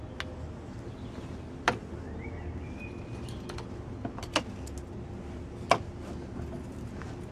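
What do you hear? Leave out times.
Scattered sharp clicks and knocks of small hard orgonite pieces and metal containers being handled, clinked together and set down, with a light rattle of metal shavings.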